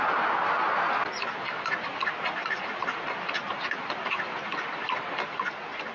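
Coyote lapping water at a pool: a run of short, soft ticks, about three to four a second, that starts after a steady hiss about a second in and stops shortly before the end.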